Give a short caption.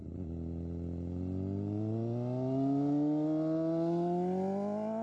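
2003 Honda CBR954RR's inline-four engine through a custom shorty exhaust, making two runs past at speed. The engine note climbs and holds high.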